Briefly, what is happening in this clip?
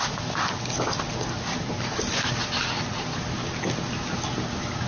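Puppies playing with plush toys on carpet: scattered soft clicks, scuffs and rustles at uneven intervals as they scamper, bite and drag the toys.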